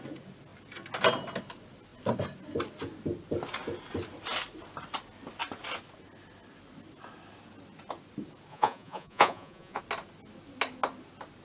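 Scattered clicks, light knocks and rustling of hands and tools working on a stripped-down motorcycle frame and its ignition wiring, with a short lull in the middle.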